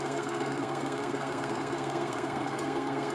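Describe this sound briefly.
Cine film projector running with a steady mechanical whirr that does not change.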